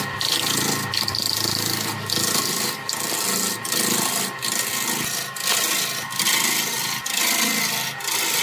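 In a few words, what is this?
wood lathe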